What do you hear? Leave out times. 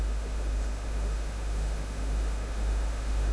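Steady, low electrical mains hum in the sound system's audio feed.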